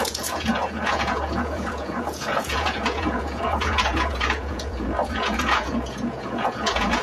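Electric pea sheller running with a low steady hum while purple hull pea pods are fed into it, the pods crackling and rattling irregularly as they are shelled.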